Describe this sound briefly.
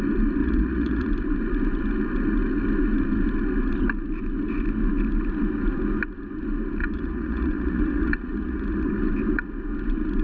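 Steady rush of wind and road rumble on a bicycle-mounted camera's microphone while riding along a paved road.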